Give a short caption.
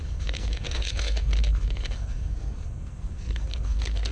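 3x3 speedcube being turned quickly by hand during a blindfolded solve.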